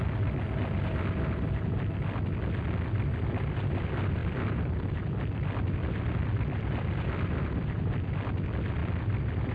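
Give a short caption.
Loud, continuous deep rumbling noise, steady throughout with no clear beat or tune.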